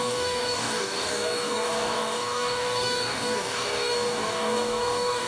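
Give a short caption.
Bissell upright vacuum cleaner running on carpet.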